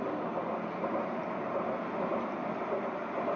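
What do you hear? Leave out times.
Steady running noise heard inside a moving CAF Urbos 3 tram: wheels rolling on rail, with a couple of faint clicks.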